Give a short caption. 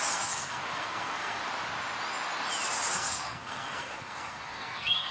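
Thrush calling in a tree: a run of short, quick chirping notes, repeated in a string, with fainter scattered notes later.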